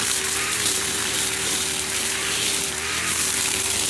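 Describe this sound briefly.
Husqvarna 542RBS backpack brush cutter's two-stroke engine running at high revs while its 3.5 mm nylon line cuts thick grass.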